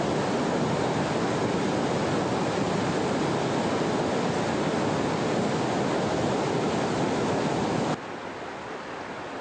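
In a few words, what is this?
waterfall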